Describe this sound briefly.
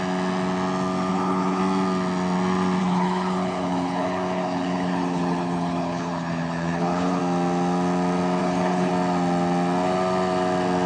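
3W 56iB2 twin-cylinder two-stroke petrol engine of a Wild Hare Edge RC aerobatic plane in flight.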